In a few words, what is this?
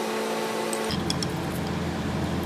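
hand tools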